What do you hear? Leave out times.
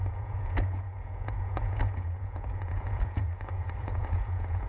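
Bicycle ride heard through a handlebar-mounted action camera: a loud, steady low rumble of wind and road vibration as the tyres roll over wet pavers and pavement.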